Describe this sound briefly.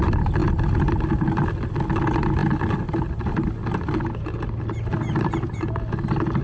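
A Citi Bike share bicycle ridden over a brick paver path, with a constant low rumble of wind on the microphone and frequent rattles and clicks from the bike.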